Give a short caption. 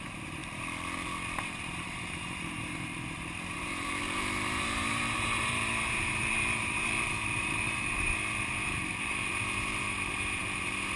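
Yamaha YZ450F dirt bike's single-cylinder four-stroke engine running under way, its pitch rising and falling as the rider works the throttle.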